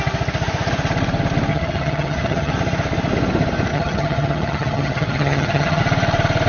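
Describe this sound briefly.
Motorcycle taxi's small engine running steadily while under way.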